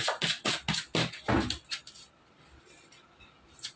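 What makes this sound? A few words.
playing cards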